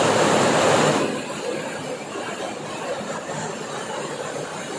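Heavy rain pouring down in a dense, steady hiss, a little louder for the first second before settling slightly lower.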